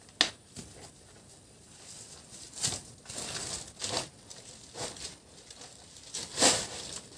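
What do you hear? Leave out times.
Dry banana leaves crackling and rustling in irregular bursts under footsteps and handling.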